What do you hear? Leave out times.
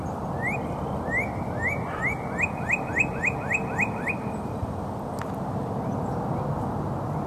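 Northern cardinal singing.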